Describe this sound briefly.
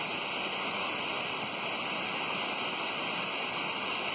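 Monsoon-swollen stream rushing over and around boulders, a steady, even sound of running water.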